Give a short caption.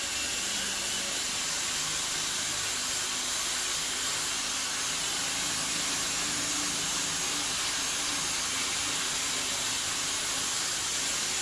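Electric drill running with a bit scouring the rust inside a motorcycle fuel tank.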